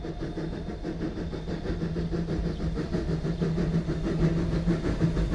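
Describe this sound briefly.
Metre-gauge steam locomotive blowing its whistle.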